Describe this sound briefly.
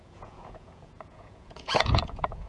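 Handling noise from a player's gear and rifle rubbing and knocking against the barrier: scattered sharp clicks.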